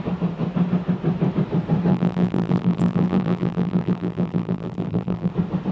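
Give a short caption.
Small tank steam locomotive working a train of coaches.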